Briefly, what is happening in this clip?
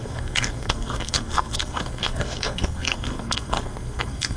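Close-miked biting and chewing of crispy fried chicken wings: many small, irregular crunches.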